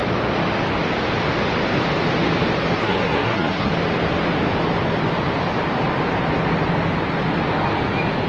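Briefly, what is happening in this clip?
Steady rushing noise of the Zambezi's whitewater in the gorge below the bridge.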